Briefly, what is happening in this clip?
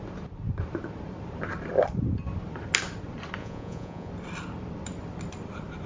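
Metal measuring spoon clinking and tapping against glassware: a few sharp clinks.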